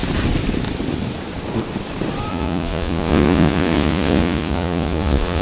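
Wind buffeting the microphone as it moves down a snowy slope: a steady low rumble and hiss.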